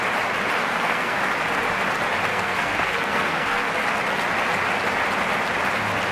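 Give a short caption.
Concert-hall audience applauding steadily.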